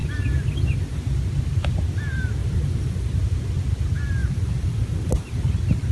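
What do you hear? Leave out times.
Low steady wind rumble over open water.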